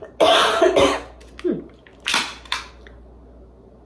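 A woman coughing into her hand: a short bout of several coughs, the two loudest within the first second, then a few shorter ones.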